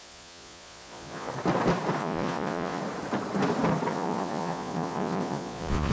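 Thunderstorm: rain falls, light at first and heavier after about a second and a half, with a deep rumble of thunder about five and a half seconds in.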